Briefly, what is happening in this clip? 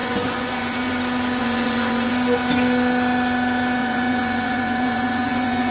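Hydraulic power unit of a vertical clothes baler running, a steady electric motor and pump hum.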